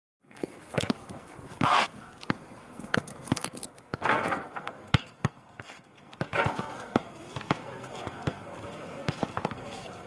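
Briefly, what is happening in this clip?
Basketballs bouncing on an outdoor court: many sharp, irregular thuds, some overlapping, with indistinct voices of people around.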